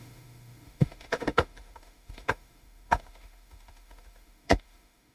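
Computer keyboard being typed on: about half a dozen faint, irregular keystrokes, a few in quick succession, the last one near the end.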